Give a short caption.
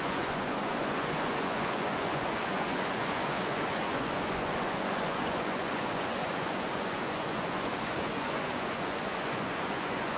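Steady rush of flowing water, an even hiss with no pauses or separate splashes.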